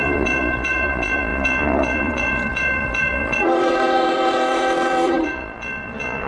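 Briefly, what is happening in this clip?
Double-stack intermodal train cars rolling past on the rails, with a steady high ringing over the rumble.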